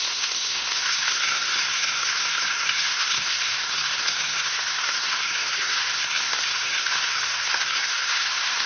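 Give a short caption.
Marinated chicken pieces sizzling in hot oil with fried onions and whole spices, stirred with a wooden spoon.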